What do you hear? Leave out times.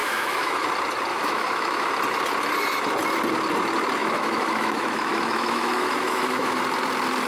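Heavy construction vehicle engine running steadily.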